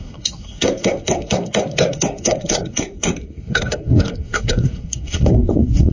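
Hammer tapping on the metal of a water separator dump valve and its fittings, about a dozen ringing blows at roughly four a second. After that come softer, irregular clanks and scrapes of a pipe wrench being worked on the valve.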